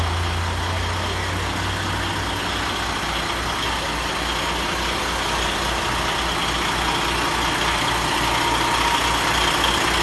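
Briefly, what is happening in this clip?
Heavy truck engine idling steadily with an even, fast low pulsing.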